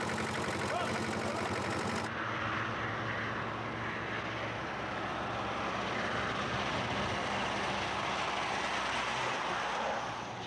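A loader's engine running for about two seconds, then road noise on a motorway as a lorry towing a caravan approaches and passes. The noise swells, drops off about nine and a half seconds in, and begins to rise again as the next car and caravan come up.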